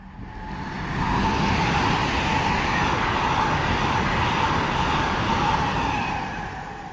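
GWR Intercity Express Train passing through a station at speed without stopping. A rush of wheel and rail noise builds, holds loud for several seconds with a steady whine running through it, then fades away.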